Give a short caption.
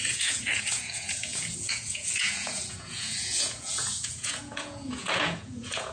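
Slime being squeezed and poked by hand, making faint, irregular clicks and squelches.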